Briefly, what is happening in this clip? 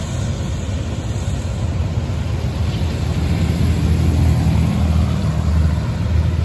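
Steady low rumble of road traffic driving close by, mixed with a Union Pacific freight train and its diesel locomotives rolling past.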